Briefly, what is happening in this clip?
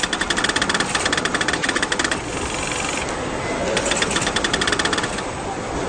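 Laser cutting and engraving machines at work: bursts of hissing that start and stop.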